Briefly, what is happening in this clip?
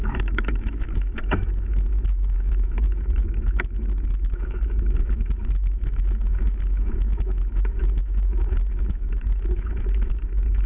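Wind buffeting a GoPro microphone in a steady low rumble, over the rattle and tyre noise of a mountain bike riding fast on a dirt singletrack, with scattered knocks and clicks from bumps in the trail.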